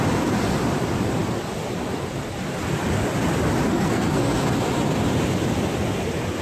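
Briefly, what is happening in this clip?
Ocean surf.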